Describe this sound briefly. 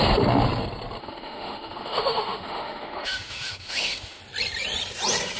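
Radio-controlled car motors whining.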